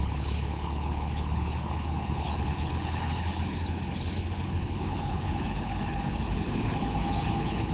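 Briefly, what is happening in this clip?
Container lorry's engine running as it drives past on the road, a steady low rumble with road noise.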